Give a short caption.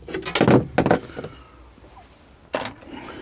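A screwdriver and hands working on the metal cover of a Chinese diesel heater to undo its screws: a few sharp knocks and clicks.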